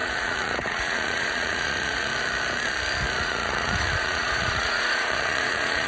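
Dnipro-M RS-12 cordless reciprocating saw running without a break as its blade saws through a fruit-tree branch. There is a steady motor whine under a rasping cutting noise, and the whine sinks slightly in pitch as the cut goes on.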